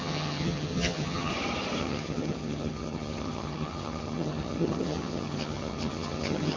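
Diesel locomotive at the head of a passenger train running its engine up to pull away: a steady low rumble, with a few sharp knocks, the loudest about a second in.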